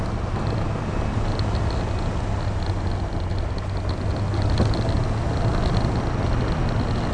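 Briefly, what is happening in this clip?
Motorcycle engine running while riding along a road, with heavy wind rush and road noise.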